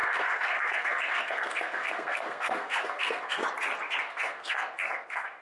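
Audience applauding: many people clapping at once, the clapping thinning to a few scattered claps and dying away near the end.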